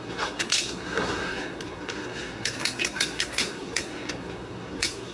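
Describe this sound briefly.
Hand ratchet PVC pipe cutter being squeezed through Schedule 40 PVC pipe.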